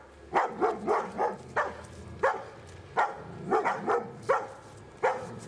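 German shepherd barking repeatedly, a sharp bark or two about every second, at a large inflatable cat decoration it can't make out.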